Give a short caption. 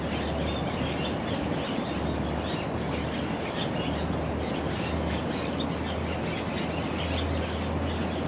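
Small birds chirping continuously in many short calls, over steady outdoor background noise with a low hum.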